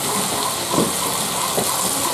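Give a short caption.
Chicken and potato curry sizzling in masala in a large iron kadai, a steady frying hiss with a few soft knocks.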